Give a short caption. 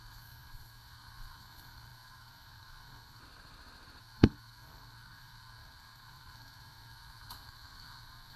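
BMW G 310 GS motorcycle running steadily while riding over a rough dirt track, engine and riding noise at an even level.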